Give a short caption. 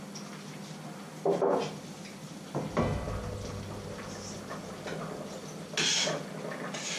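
A metal utensil working in a cooking pot on the stove.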